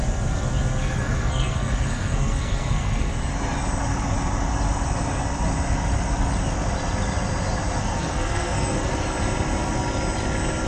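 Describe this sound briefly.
Motors of a radio-controlled model catamaran ferry whining, their pitch rising, holding and falling again several times as the throttle is opened and eased, over a steady low rumble.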